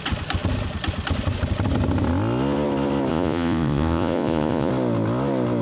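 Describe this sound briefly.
RPS Hawk 250 dirt bike's single-cylinder four-stroke engine running with a clattery idle.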